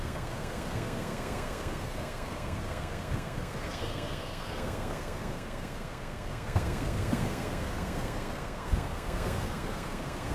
Leamington, ON, Canada - Point Pelee National Park near the tip
Near the tip of the point, and including the sounds of migrating birds, for which this is a key resting spot in their journey north in the Spring.
Zoom H6 w/ MS stereo mic head.